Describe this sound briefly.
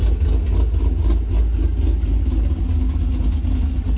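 Pontiac G8 GT's 6.0-litre V8 engine running with a steady low rumble.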